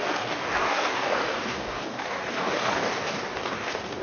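Water splashing and sloshing as a large hooked fish thrashes in shallow river water while it is dragged toward shore, over a steady rush of river water.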